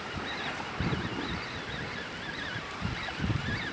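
Sea waves washing against shoreline rocks, with wind gusting on the microphone about a second in and again near the end.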